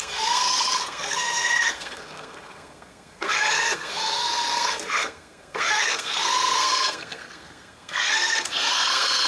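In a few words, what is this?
RC car motor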